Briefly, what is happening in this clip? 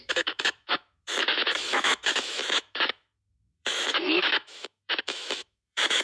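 Spirit box app sweeping through radio channels: irregular short bursts of static and chopped voice fragments, each cutting off abruptly into dead silence, with the app's noise gate switched on.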